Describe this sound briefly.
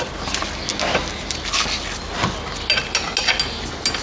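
A wrench and a metal bracket clinking and clicking irregularly as the bracket is bolted back into place in the engine bay.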